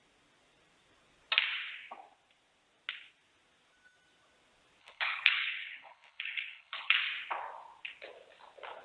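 Snooker balls clacking on the table: sharp knocks of the cue ball being struck and hitting other balls and the cushions. A louder clack about one and a half seconds in and another about five seconds in, followed by several smaller knocks.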